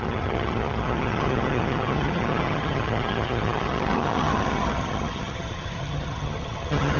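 Street traffic noise as cars pass on the road. Near the end it turns suddenly louder, with a low engine hum.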